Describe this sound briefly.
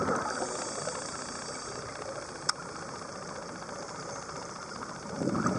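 Scuba diver breathing through a regulator underwater.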